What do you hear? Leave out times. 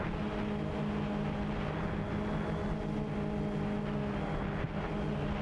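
DJI Phantom 2 quadcopter's motors and propellers buzzing steadily in flight, heard from the camera on board, mixed with wind on the microphone.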